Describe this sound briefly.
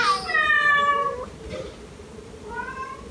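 Calico cat meowing over and over, about seven or eight drawn-out calls that mostly fall in pitch, with a few low thumps between them: anxious crying.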